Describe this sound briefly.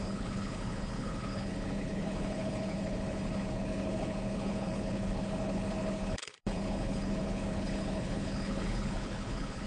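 Helicopter in flight heard from inside the cabin: a loud, steady drone of engine and rotor with a constant low hum and a fainter high whine.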